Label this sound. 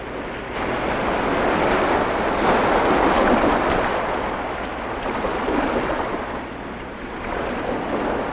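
waves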